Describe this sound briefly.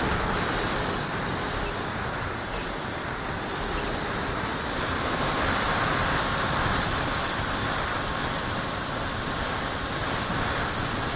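Airflow rushing over the onboard camera's microphone of a HobbyKing Skyfun flying wing in flight, with a faint steady whine from its electric motor and propeller underneath.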